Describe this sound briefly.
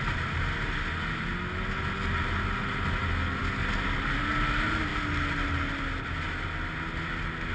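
Snowmobile engine running under a rider at trail speed, its pitch rising and falling as the throttle is worked, over a steady rush of noise.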